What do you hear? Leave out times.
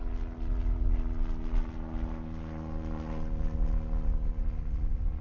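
Cessna O-2A Skymaster's twin push-pull piston engines and propellers droning in flight as the plane flies toward the listener, under a heavy low rumble.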